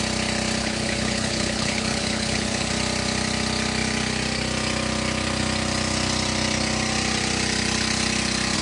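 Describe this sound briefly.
A small boat's engine running steadily, its pitch wavering slightly now and then.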